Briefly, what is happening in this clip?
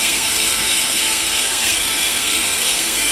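Steady loud hiss in a welding shop while a stainless steel pipe joint is arc welded.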